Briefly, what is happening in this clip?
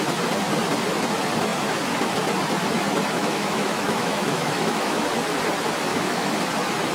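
Waterfall: a steady, unchanging rush of falling water.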